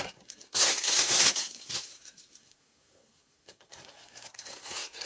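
Packaging rustling as the next item is handled and unwrapped: a click, then a burst of rustling about half a second in, a quiet stretch in the middle, and rustling again building toward the end.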